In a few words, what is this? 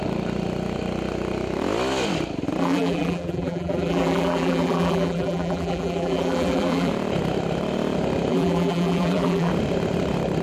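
dirt bike engine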